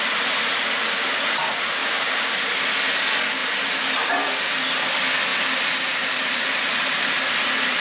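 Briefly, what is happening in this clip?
Steady loud hiss from an Aquamaster RI-5400 rotary indexing parts washer running its cleaning cycle on aluminium brake master cylinders.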